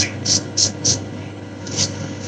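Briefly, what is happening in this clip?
Feather Artist kamisori-style razor with a guarded blade scraping through beard stubble.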